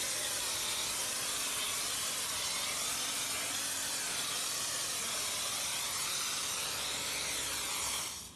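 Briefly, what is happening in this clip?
Kärcher K7 pressure washer running and spraying snow foam through its FJ6 foam lance.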